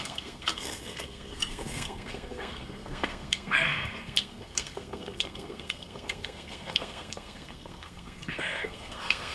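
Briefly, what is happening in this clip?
Two people eating with chopsticks from bowls: chewing and slurping stewed fish and rice, with scattered sharp clicks of chopsticks against the bowls.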